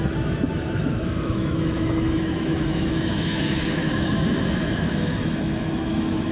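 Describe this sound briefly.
Steady running noise of a parked jet airliner heard from its open door and stairs: a constant rumble and hiss with a steady hum running through it.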